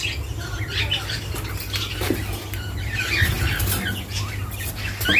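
Budgerigars chattering: a steady stream of short, scratchy chirps that gets louder a little before the end, over a low steady hum.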